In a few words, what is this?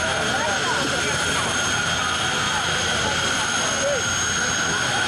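jet engine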